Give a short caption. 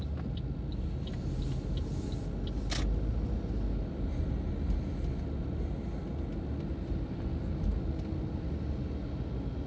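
Car cabin noise while driving slowly: a steady low rumble of engine and tyres.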